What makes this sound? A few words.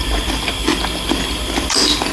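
cutlery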